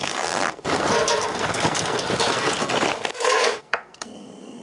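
Charcoal being poured into a metal chimney starter: a dense clatter that breaks off briefly about a second in and stops a little before the end, leaving a quieter steady sound.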